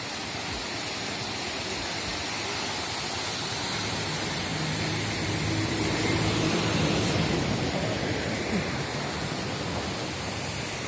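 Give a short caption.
Fast-flowing river rushing.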